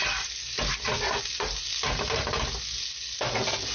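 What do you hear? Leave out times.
Bacon grease and melting butter sizzling in a nonstick frying pan on a stove.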